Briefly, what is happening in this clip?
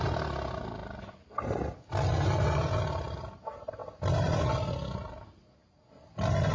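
Big cats growling and roaring.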